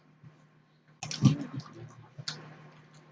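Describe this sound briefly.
A knock and a few sharp clicks as a stainless steel tumbler is picked up off the table and raised to the mouth, over a faint steady electrical hum.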